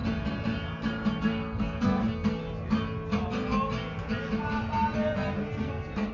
neoscenes: Whiskey Row at night
Prescott, AZ, USA, 1 July 2011, ~23:00